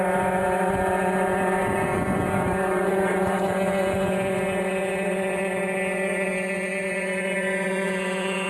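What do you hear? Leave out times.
Truck air horns blaring as a truck convoy passes, several horns held at once so their tones sound together as a chord. The pitches slide as a truck goes by.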